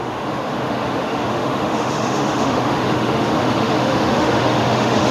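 Class 56 diesel locomotive with a Ruston-Paxman V16 engine approaching, its steady low engine note growing gradually louder over outdoor background noise.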